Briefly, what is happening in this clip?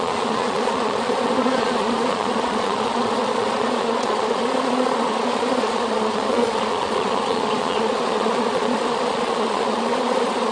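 Many honeybees buzzing steadily at a wooden hive entrance, a swarm freshly housed in the hive flying in and out.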